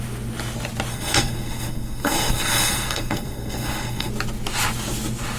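A-shaped plastic LEGO wedge plates being handled and pressed together by gloved fingers. One sharp click comes about a second in, followed by soft rubbing and a few lighter clicks, over a steady low hum.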